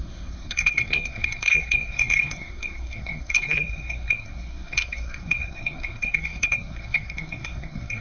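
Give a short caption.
A hanging wind chime jingling as a hand touches it: quick, irregular clinks, each ringing on at the same bright pitch.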